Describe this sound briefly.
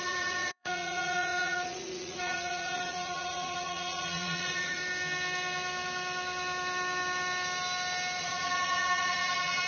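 5-axis CNC router's spindle running steadily while it carves a wooden chair part: a continuous whine made of several steady pitches together over a noisy hiss.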